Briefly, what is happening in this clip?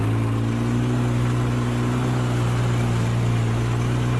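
Polaris Sportsman 700 Twin ATV's twin-cylinder engine running at low speed.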